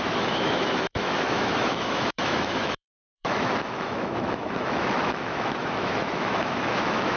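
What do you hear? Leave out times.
Flash-flood water rushing over a street and sidewalk.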